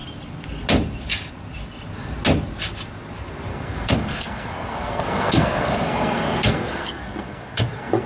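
Machete chopping into a fresh green coconut's husk: sharp hacks about every second and a half, eight in all, the last two closer together.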